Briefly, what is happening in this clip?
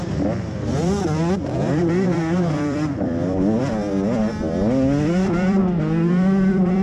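Dirt bike engine revving while being ridden on a motocross track, its pitch rising and falling again and again with the throttle.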